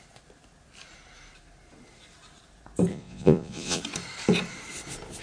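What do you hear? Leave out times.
3D-printed PETG plastic parts being pushed and worked onto aluminium profiles on a wooden bench, a tight fit: knocks, clicks and rubbing scrapes in three bouts, with quieter handling between.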